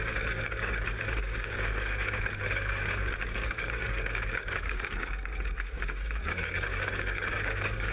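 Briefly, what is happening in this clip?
Manco Helix 150 go-kart engine running under way.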